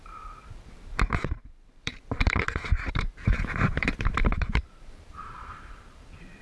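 Close scraping and knocking of fishing gear being handled aboard a kayak. A quick clatter comes about half a second in, then a denser run of irregular rattling knocks until about four and a half seconds in.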